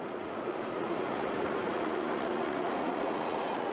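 Dutch NS electric locomotive and its intercity coaches passing close by at speed: the rush of wheels on rail grows louder for about the first second and a half, then holds steady as the coaches go by.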